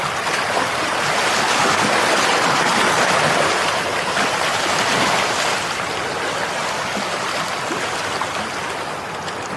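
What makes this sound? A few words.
ambient noise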